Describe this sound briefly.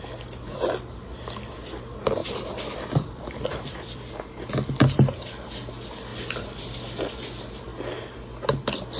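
A person chewing crunchy cereal with milk close to the microphone, with irregular crunches and sharp clicks.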